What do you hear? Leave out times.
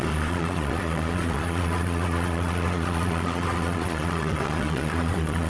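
Steady low road and engine rumble inside a car's cabin while driving along a highway.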